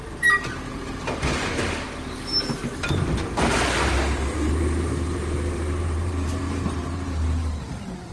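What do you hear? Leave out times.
Labrie Automizer natural-gas garbage truck working, its engine running steadily.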